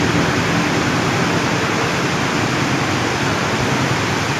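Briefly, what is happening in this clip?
Whitewater rapids of a river rushing steadily.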